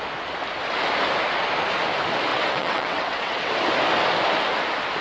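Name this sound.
waves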